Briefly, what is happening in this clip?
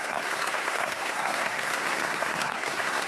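A large audience applauding a snooker player's walk-on: dense, steady clapping from many hands.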